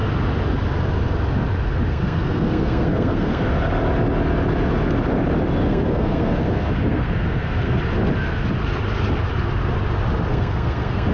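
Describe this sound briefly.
Honda SH 150 scooter's single-cylinder four-stroke engine running on the move, with steady engine and road noise. Two short, high-pitched beeps cut through.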